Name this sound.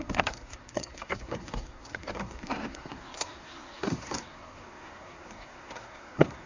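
roof rack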